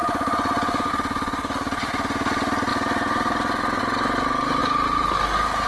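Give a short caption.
Quad bike engine running along a dirt track.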